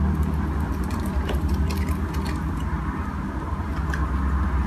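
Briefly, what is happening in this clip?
Scattered light clicks and scratches of a hamster's claws on a toy ladder and foam maze walls as it climbs and crawls, over a steady low rumble.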